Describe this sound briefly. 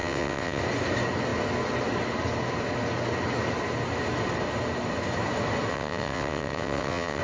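Conveyor belts and rollers running steadily, a continuous mechanical rumble and rattle with a faint high whine held above it.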